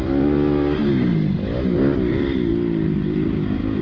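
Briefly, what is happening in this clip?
Motocross dirt bike engine heard from on board, revving up and falling back over and over as the rider accelerates out of turns and rolls off the throttle.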